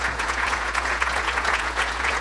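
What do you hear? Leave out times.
Audience applauding steadily.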